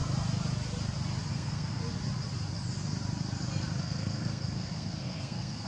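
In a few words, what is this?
outdoor ambience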